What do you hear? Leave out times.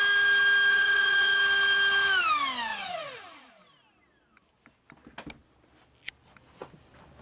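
MultiStar V-Spec 2205 2350kV brushless motor spinning a DYS 5x4 four-bladed prop on a 4-cell battery during a thrust test.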